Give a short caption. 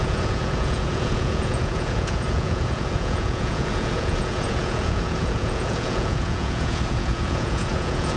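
Safari jeep's engine running steadily as it drives along a dirt track, heard from on board with the low rumble of the ride.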